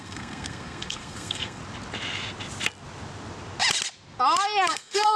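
BB gun firing: a single sharp shot about three seconds in, then a quick run of shots in the last two seconds. A voice gives two rising-and-falling calls over them.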